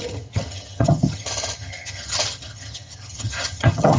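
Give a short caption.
Kitchen roll rubbing across a craft mat as it is wiped clean, with a few short knocks of things being handled or set down.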